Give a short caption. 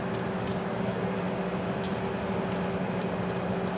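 A steady mechanical hum holding a low tone.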